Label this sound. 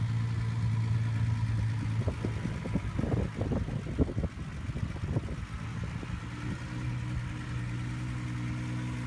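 car engine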